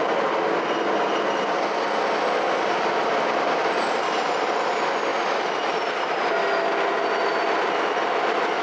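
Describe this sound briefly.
Interior sound of a MAN NG 313 articulated city bus on the move, its diesel engine and running gear a steady drone.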